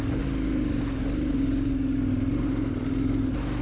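KTM 1090 Adventure's V-twin engine running steadily at low revs under load as the motorcycle climbs a short gravel rise.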